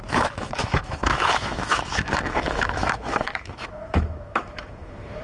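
Plastic blister pack on a cardboard backing card crinkling and cracking as it is torn open by hand: a quick run of sharp crackles and clicks that stops about four seconds in.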